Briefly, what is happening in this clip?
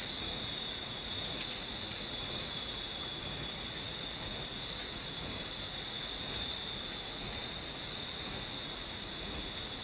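Dense insect chorus: a loud, high, continuous shrilling from many insects in the trees, holding steady without a break.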